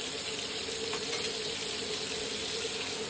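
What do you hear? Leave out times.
Shredded chicken sizzling in hot oil in a wok over a gas burner.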